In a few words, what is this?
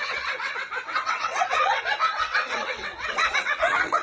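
child laughter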